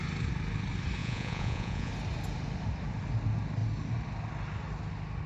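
Diesel engine of a Bull SD76 backhoe loader idling steadily, a constant low rumble.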